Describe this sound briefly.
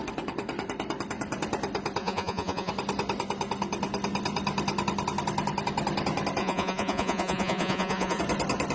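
MTB 155 hydraulic breaker on a Hidromek HMK230LC excavator hammering a rock in a rapid, steady train of blows, with the excavator's engine running underneath.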